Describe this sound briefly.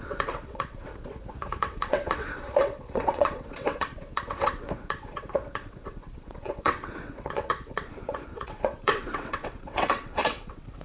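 Steel Allen key clicking and scraping against a fairing screw as it is turned out by hand, a run of small irregular metallic clinks.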